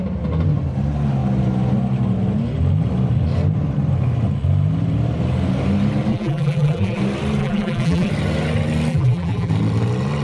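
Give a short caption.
Engines of several compact demolition-derby cars revving hard and easing off again and again, their pitch rising and falling as the cars push and ram each other.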